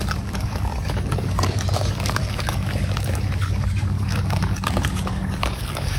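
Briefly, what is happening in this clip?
A group of raccoons eating at a trough: a dense, irregular patter of crunching, smacking chewing and small clicks.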